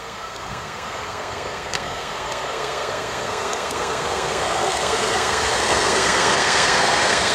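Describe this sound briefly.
VR InterCity passenger train hauled by an Sr2 electric locomotive passing at speed.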